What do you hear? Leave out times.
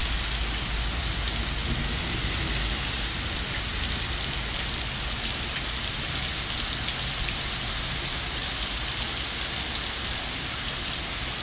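Heavy rain pouring steadily onto pavement and parked cars, a dense, even hiss.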